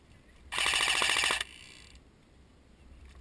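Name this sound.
airsoft gun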